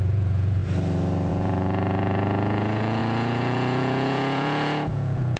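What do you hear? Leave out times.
2005 Subaru Legacy GT's turbocharged 2.5-litre flat-four, heard from inside the cabin, revving up and dropping back again and again as the car is driven hard through a run of bends.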